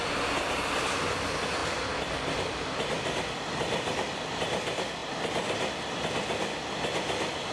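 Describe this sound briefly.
DD51 diesel-hydraulic freight locomotive hauling a string of tank wagons past at close range.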